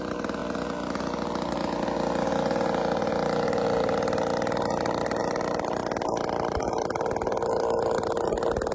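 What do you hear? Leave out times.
Zenoah G62 single-cylinder two-stroke gasoline engine in a large RC model airplane, running through a custom straight pipe. It idles steadily.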